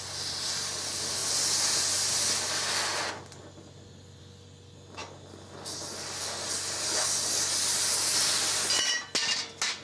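Metal-cutting torch hissing loudly in two long blasts of about three seconds each as it cuts through steel bed-frame angle iron, with a quieter steady flame hiss between them. A few sharp metallic clinks follow near the end as the cut-off pieces drop.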